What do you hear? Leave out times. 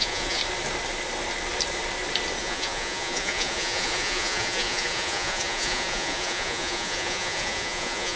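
Battered purple sweet potato pieces deep-frying in hot oil in a wok.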